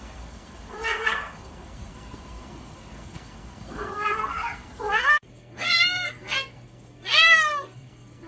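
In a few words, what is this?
cat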